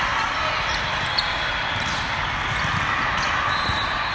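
Steady din of a big hall with several volleyball matches in play: a wash of voices with scattered ball hits, and one sharper smack of a ball about one and a half seconds in.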